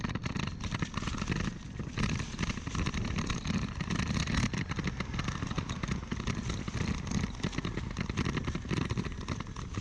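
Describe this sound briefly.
Wind rushing and buffeting over a handlebar-mounted camera's microphone while riding, with a steady low rumble from the wheels on the pavement.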